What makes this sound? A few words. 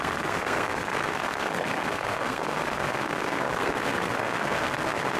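rain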